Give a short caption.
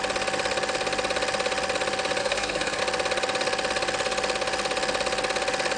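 Cine film projector running steadily: the constant whirr and rattle of its motor and film-advance mechanism, with an unbroken hum-like tone.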